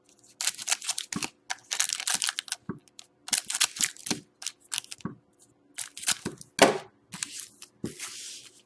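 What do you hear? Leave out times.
Shiny foil wrappers of 2012-13 Panini Certified hockey card packs crinkling and tearing as the packs are cut and pulled open, in repeated bursts of rustling.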